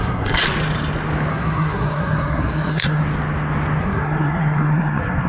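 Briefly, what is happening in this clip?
A cast with a spinning rod and reel.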